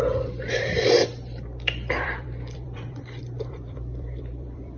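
A person blowing out hard through pursed lips in two strong huffs, then a shorter one, to cool a mouth burning from very spicy noodles. Faint chewing and mouth clicks follow.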